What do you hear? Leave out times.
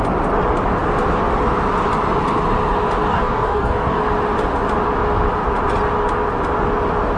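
Fat-tire e-bike riding along a road: a steady whine from the bike, with its pitch easing slightly lower, over a low wind rumble on the microphone and scattered light ticks.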